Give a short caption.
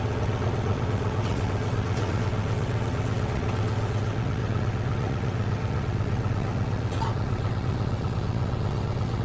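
Livestock truck's engine idling steadily with a low, even hum.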